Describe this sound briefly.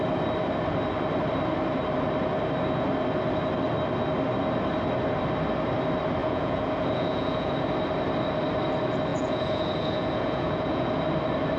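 Old engine lathe running, its chuck spinning an aluminium part: a loud, steady whine over a dense mechanical din.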